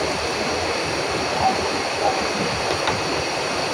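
Steady rushing of a river, with a couple of faint clicks about three seconds in.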